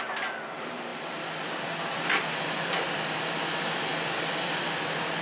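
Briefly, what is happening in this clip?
A2 class steam locomotive standing with steam hissing steadily, over a faint low hum.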